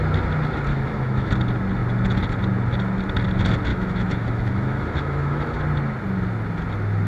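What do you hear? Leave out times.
Jet boat engine running hard under way, its note stepping up and down several times as the throttle changes, over the rush of water and wind.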